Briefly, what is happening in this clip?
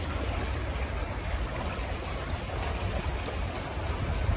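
Water splashing and bubbling steadily from small fountain jets in a shallow ornamental pool, over a steady low rumble.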